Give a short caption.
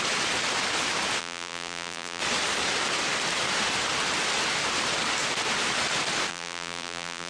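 Steady rain falling through wet forest foliage, an even hiss with a few louder single drops.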